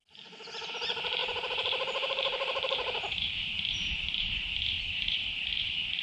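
Laughing kookaburra calling: a fast run of even, chuckling notes that stops abruptly a little over two and a half seconds in, over a steady, high, pulsing trill in the background.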